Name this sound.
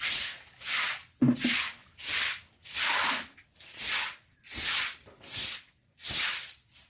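broom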